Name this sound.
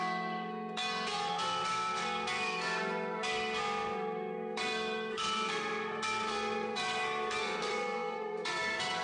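church bell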